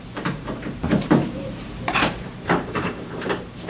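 2 mm hex driver backing hex screws out of the edge of a metal light-fixture housing: a string of short, irregular clicks and taps of tool on screw and metal.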